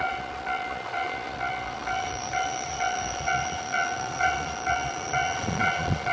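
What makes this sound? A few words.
crossing bell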